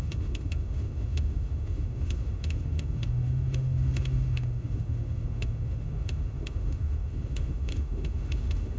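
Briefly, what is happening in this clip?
Motor vehicle running: a steady low rumble with a drone that drops out and comes back, and scattered light clicks and rattles.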